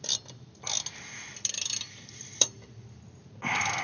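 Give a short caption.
Socket ratchet wrench clicking in runs as the bolts holding a go-kart's rear-axle sprocket to its hub are tightened, with knocks and clinks of the metal parts being handled.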